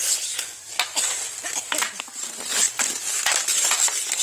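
Ice skate blades scraping and carving over rough natural ice, with sharp clacks of hockey sticks striking the ice and puck, roughly once a second and a pair near the end.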